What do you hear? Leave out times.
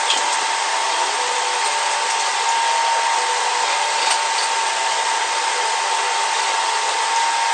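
Steel line-boring bar and bearing hardware being handled on a heavy equipment hitch.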